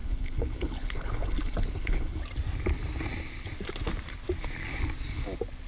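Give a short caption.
Small-craft water sounds from an anchored jet ski: a steady low rumble of water slapping the hull and wind on the microphone, with scattered short clicks and knocks from hands working a hook and soft-bait rig free from a gurnard.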